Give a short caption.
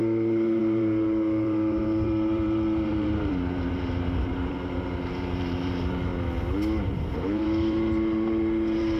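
Arctic Cat Tigershark jet ski's two-stroke engine running under way.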